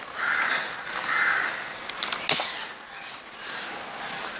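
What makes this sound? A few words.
cricket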